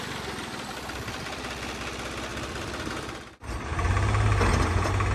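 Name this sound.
vehicle engine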